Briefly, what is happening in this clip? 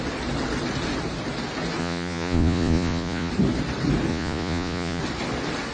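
Heavy storm downpour of rain and hail falling with a steady hiss.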